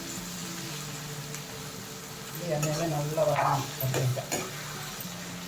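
Oil sizzling in a kadai as a metal spatula stirs whole brinjals, onions and tomatoes frying in it. About two and a half seconds in, the spatula scrapes and knocks against the pan louder for a second or so, with a few sharp strikes.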